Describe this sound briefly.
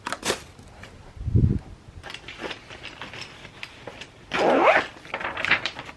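Desk clutter being handled.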